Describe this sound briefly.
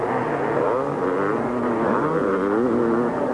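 Two 500cc two-stroke motocross bikes racing close together. The engine pitch rises and falls again and again as the riders open and close the throttle.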